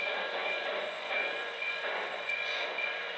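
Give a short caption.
O-scale model New York Central 4-8-2 Mohawk steam locomotive running on three-rail track, its onboard sound system giving a steady mix of steam-engine and rail sounds with several held tones and a regular light pulse.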